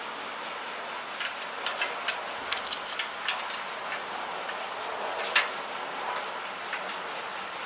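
Irregular sharp metal clicks and taps of a wrench on the bolts holding the motor to the chalk making machine's steel frame, over a steady background hiss. The clicks bunch up about one and a half to three and a half seconds in, with a louder one about five and a half seconds in.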